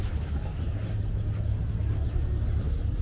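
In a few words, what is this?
bird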